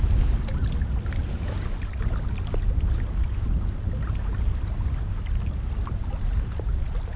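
Wind buffeting the microphone as a steady low rumble, with a few faint scattered ticks.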